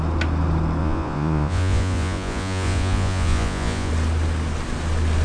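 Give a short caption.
A boat's diesel engine running steadily under way, a low hum that swells and fades slightly in a slow pulse, with wind and water hiss over it.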